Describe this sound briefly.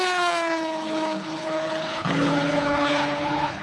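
Aston Martin V12 Vantage GT3 race car's 5.9-litre V12 on an open exhaust, passing close by. Its note drops sharply as it goes by and keeps falling as it slows.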